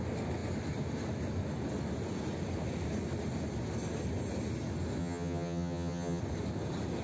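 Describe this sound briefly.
Freight train's gondola cars rolling steadily past close by: a loud, unbroken rumble of steel wheels on the rails.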